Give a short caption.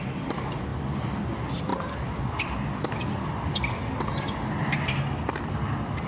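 Tennis rally on a hard court.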